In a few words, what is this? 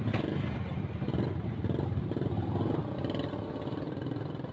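motorcycle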